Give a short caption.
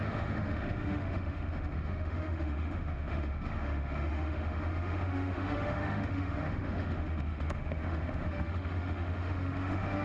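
Dirt-track race car engine running hard under racing load, heard from the onboard camera inside the car.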